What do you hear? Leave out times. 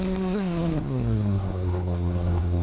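Electric motor and propeller of an FPV aircraft, heard through its onboard camera, running with a steady whine that swells gently in pitch, over a rush of wind.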